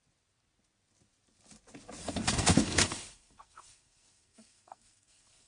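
A hen's wings flapping hard for about a second and a half, a rapid flurry of wingbeats as it comes down off the hay-covered roost. A few faint rustles follow, and a hen gives a soft cluck right at the end.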